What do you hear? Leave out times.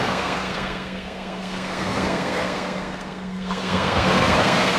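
Lake Superior waves washing ashore.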